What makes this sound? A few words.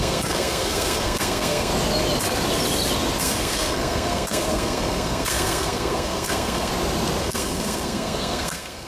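clicking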